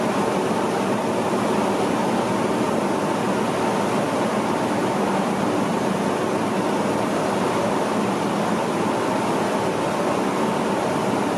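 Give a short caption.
Rice mill machinery running steadily: a constant mechanical drone with a steady hum that does not change.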